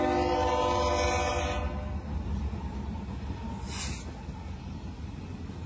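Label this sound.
train horn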